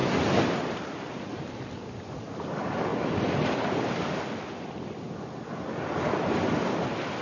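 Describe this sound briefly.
Ocean surf.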